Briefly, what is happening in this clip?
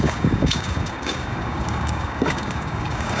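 Footsteps on wet, slushy pavement and light knocks of wooden pallets being handled.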